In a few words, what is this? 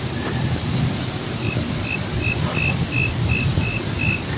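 insect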